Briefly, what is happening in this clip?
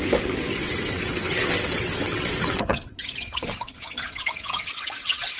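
Kitchen tap running onto cabbage leaves being rinsed by hand in a strainer in a stainless steel sink.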